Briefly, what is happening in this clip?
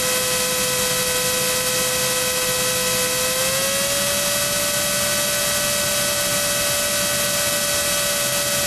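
Cirrus SR22's six-cylinder piston engine and propeller droning steadily inside the cockpit, with a strong held tone.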